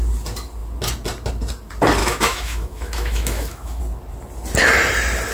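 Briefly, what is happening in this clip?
Soft scattered clicks, knocks and rustles of a cat climbing a rope net on a wooden climbing frame.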